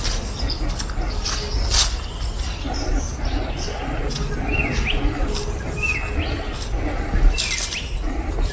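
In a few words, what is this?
songbird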